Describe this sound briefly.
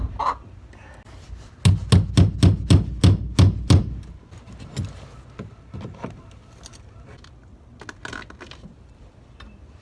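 Small crowbar prying and knocking at a wooden glazing retainer strip on a window frame.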